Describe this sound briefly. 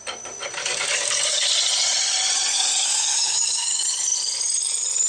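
Veritas dowel maker shaving a square wood blank, spinning in a lathe, into a round dowel.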